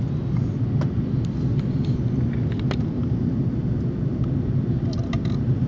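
Steady low rumble of a jet airliner's engines and airflow heard inside the passenger cabin in flight, with a few faint clicks.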